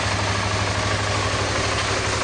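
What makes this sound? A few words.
motorcycle engine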